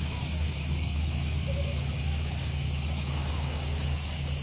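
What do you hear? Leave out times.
Cicadas shrilling steadily, a fine rapid pulsing held on one high pitch.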